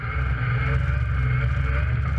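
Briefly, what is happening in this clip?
Yamaha YXZ1000R side-by-side's three-cylinder engine running hard on a trail, its pitch rising and falling several times as the throttle is worked and the gears change. A steady hiss runs beneath it.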